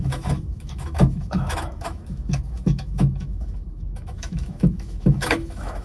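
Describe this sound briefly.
Small tubing cutter turned by hand around a half-inch copper pipe, cutting out a section of the line.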